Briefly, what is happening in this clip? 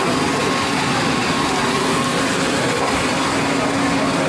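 Steady rushing noise, like air moving through ventilation.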